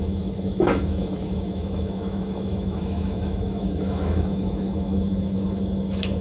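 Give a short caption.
Aluminium cooking pot and its metal lid knocking and clattering over a steady low hum.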